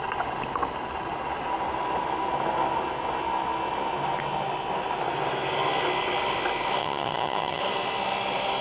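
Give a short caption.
A homemade CNC engraver built on furniture drawer slides, running: its spindle motor and stepper motors give a steady mechanical whine.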